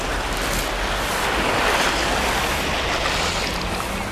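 Choppy sea water sloshing against a rocky shore, with wind on the microphone; a faint low hum comes in near the end.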